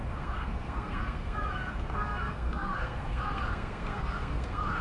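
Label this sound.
bird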